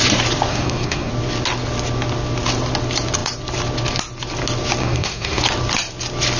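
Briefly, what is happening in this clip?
Scattered clicks and clinks of steel surgical instruments being handled and fitted against a plastic bone model.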